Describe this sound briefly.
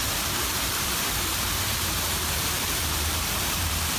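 Tiered fountain's water falling from its bowl and splashing steadily into the basin, an even rushing hiss with a low rumble underneath.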